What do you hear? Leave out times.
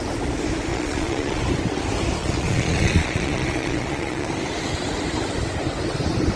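Muddy floodwater from heavy rain rushing down a concrete drainage channel in a steady wash of noise, with wind rumbling on the microphone at times.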